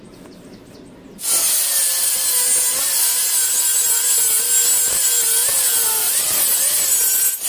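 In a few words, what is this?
angle grinder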